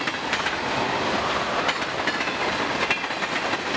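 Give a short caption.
Freight cars of a long manifest train rolling past: steady, loud wheel-on-rail noise with a clickety-clack of wheels knocking over rail joints.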